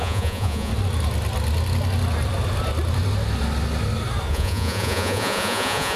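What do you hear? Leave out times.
Rock bouncer buggy's engine running hard at high revs.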